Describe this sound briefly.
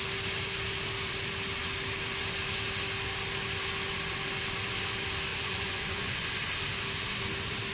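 Cutting torch of a CNC gantry profile-cutting machine burning through steel plate: a steady, even hiss with a constant hum beneath it.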